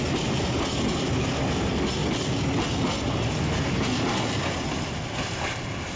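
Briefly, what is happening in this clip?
Freight train of GATX petrol tank wagons rolling past close by: a steady loud rumble of wheels on rail with continual clickety-clack over the rail joints.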